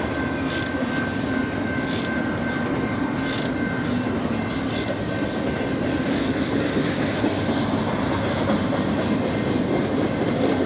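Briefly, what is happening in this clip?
Doublestack intermodal well cars rolling steadily past at a grade crossing: a continuous rumble of steel wheels on rail with irregular clacks over the joints, and a steady thin high tone running over it.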